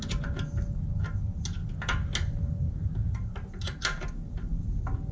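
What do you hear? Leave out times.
Irregular clicks and light knocks of tools and fittings being handled while a pannier rack is fitted to a motorcycle, sometimes several in quick succession, over a low steady rumble.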